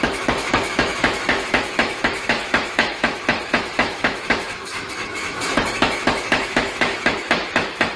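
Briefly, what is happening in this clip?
Power hammer striking a red-hot damascus steel knife blade in a rapid, even run of blows.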